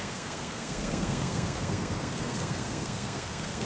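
Steady rain with a low rumble of thunder underneath.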